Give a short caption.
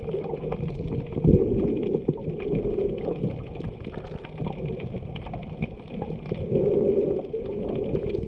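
Muffled water sloshing and gurgling around a snorkeler's camera, partly underwater.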